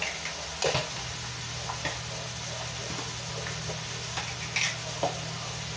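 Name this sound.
frying food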